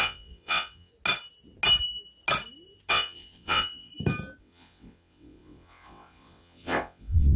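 Hammer blows on metal: about nine ringing strikes, roughly two a second, stopping about four seconds in. A single duller knock follows near the end.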